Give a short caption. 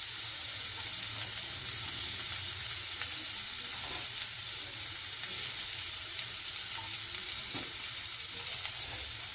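Chopped carrots and green beans frying in a little oil in a frying pan, a steady sizzle. Now and then a utensil stirring them clicks against the pan.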